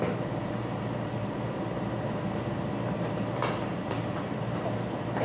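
Steady low room hum, with a couple of faint taps from fingers handling a cardboard box.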